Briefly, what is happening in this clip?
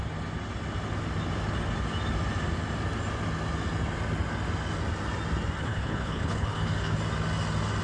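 Diesel farm machinery running steadily.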